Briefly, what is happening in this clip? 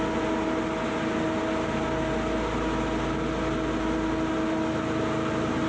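Steady machinery hum with a constant pitched drone over a rushing noise.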